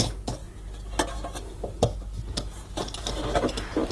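Irregular clicks and knocks from the casing of a Hoover Constellation cylinder vacuum cleaner being handled and turned, as the motor unit is pushed and pulled against its skirt, trying to release a hinge that won't shift. A cluster of sharp clicks comes at the start and the loudest knock near the end.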